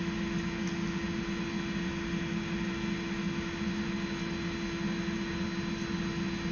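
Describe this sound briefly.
Steady hum of a forge's electric air blower running.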